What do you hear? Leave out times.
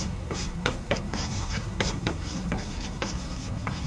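Chalk writing on a blackboard: a string of irregular sharp taps and short scratches as symbols are chalked onto the board.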